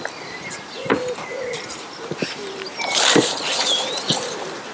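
A pigeon cooing faintly in short low hoots, with small birds chirping now and then. A brief rustle about three seconds in is the loudest sound.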